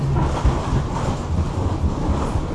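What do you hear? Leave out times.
Tram running along its track: a steady rumble of wheels on rails, with frequent short clicks and knocks.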